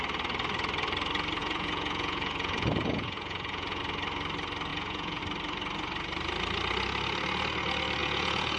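Massey Ferguson 265 tractor's three-cylinder diesel engine running steadily under heavy load as it hauls a loaded trolley up a sandy slope, with one short, loud burst about two and a half seconds in.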